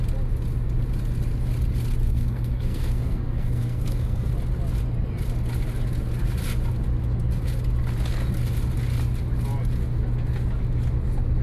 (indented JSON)
{
  "title": "Taiwan High Speed Rail - In the compartment",
  "date": "2013-07-26 14:06:00",
  "description": "Taiwan High Speed Rail, In the compartment, Sony PCM D50 + Soundman OKM II",
  "latitude": "25.03",
  "longitude": "121.49",
  "altitude": "1",
  "timezone": "Asia/Taipei"
}